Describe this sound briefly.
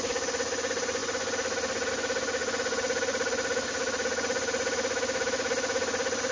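Kubota ER 470 combine harvester running steadily while it unloads threshed rice through its auger into a grain bag, with a steady high whine over the engine.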